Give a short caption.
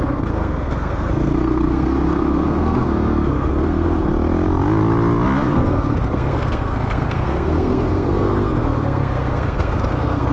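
Dirt bike engine being ridden hard on a trail, revving up and dropping back again and again as the rider works the throttle and gears.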